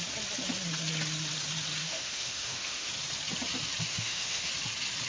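Longganisa sausages sizzling steadily in hot oil in a frying pan.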